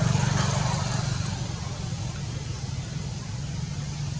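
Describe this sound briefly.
Road traffic passing.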